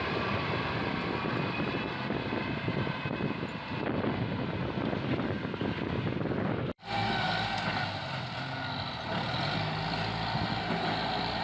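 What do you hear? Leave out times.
Kubota tractor's diesel engine running steadily under heavy load as its front blade pushes down brush and small trees, with cracking of breaking branches.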